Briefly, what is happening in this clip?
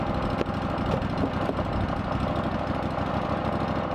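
Wood-Mizer LT15 portable bandsaw mill running steadily while its band blade cuts through a large cedar log. The tone jumps abruptly a few times.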